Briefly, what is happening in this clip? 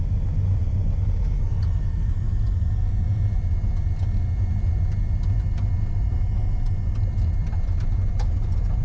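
Steady low rumble of a moving car heard from inside the cabin: engine and tyre noise on the road, with a few light ticks in the later part.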